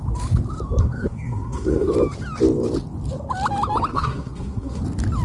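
Reeves's pheasants calling: two short, low rattling calls about one and a half and two and a half seconds in, among thin chirping calls.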